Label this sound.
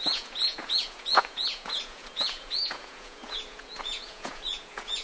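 bird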